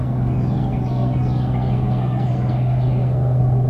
Corner of Vesta and Robinwood - Posh residential street in lockdown
Recorded (with a Zoom H5) at an intersection in the expensive Toronto neighbourhood of Forest Hill.